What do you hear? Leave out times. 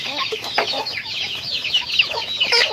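A flock of chickens calling as they forage: a dense, continuous chorus of short high-pitched cheeping, with a few louder calls standing out.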